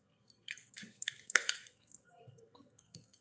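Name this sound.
knife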